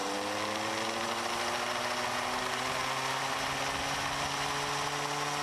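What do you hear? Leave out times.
Bambino go-kart engine, close to an onboard microphone, running at a steady high pitch.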